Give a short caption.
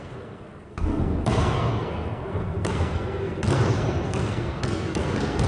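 A basketball bouncing on a hard gym floor: a dozen or so irregular thuds, each echoing around the large hall.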